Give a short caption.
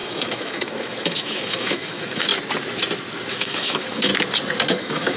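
Inclined feed auger running, its steel tube ringing with a constant irregular patter of clicks and ticks as the material is carried along the metal.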